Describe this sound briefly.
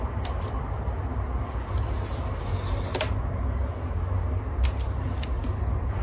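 Card-and-paper packaging of an Apple Watch Ultra box being handled and opened: a few light taps and clicks.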